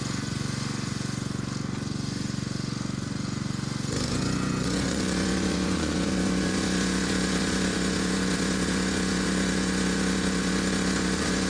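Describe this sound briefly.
Small gas engine of a hydraulic log splitter running steadily.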